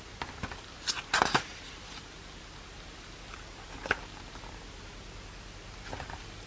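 Pages of a glossy album photobook being turned by hand: several brief paper swishes and rustles, the loudest about one and a half seconds in and near the end, over a low steady hum.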